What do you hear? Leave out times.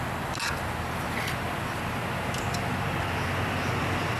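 A few light metallic clicks of a screwdriver and feeler gauge on the breaker points of a Vespa 400's ignition as the point gap is set.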